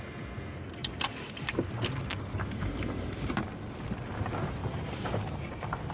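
Car driving on an unpaved gravel road, heard from inside the cabin: a steady low rumble of tyres and engine, with scattered sharp clicks and knocks.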